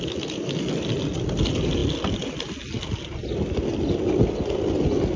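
Small wheels of hard-shell suitcases rolling over rough asphalt as they are pulled along, a steady grainy rumble.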